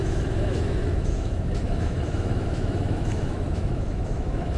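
Honda Hornet motorcycle riding at about 30 km/h, gently gaining speed. Its engine and the road make a steady low rumble, picked up by a lavalier microphone fitted in the rider's helmet.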